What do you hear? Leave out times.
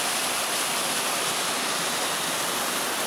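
Mountain stream water cascading over rocks: a steady, even rush.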